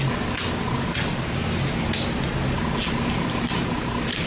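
Hand-held lighter being struck again and again: about six sharp clicks, unevenly spaced, as it fails to light.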